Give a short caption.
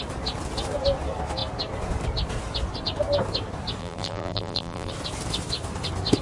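Birds calling outdoors.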